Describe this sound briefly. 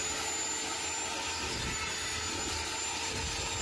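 Corded electric drill running at a steady high pitch as it bores into the wall.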